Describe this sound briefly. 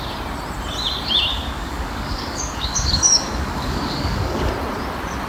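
Boeing 787-9 Dreamliner on approach passing overhead, its jet engine noise growing steadily louder through the clip. Small birds chirp throughout.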